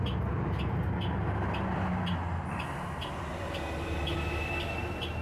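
Interior of a New Flyer city bus: the engine running with a steady low hum and road noise through the cabin. A faint regular tick sounds about twice a second, and a thin high steady tone comes in about two-thirds of the way through.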